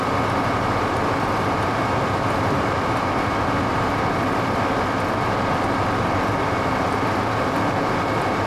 fand and air conditioners are working at full power in this heat
Lithuania